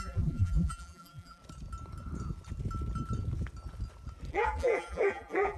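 Wind rumbling on the microphone, then, near the end, a dog barking in a quick run of about five sharp barks.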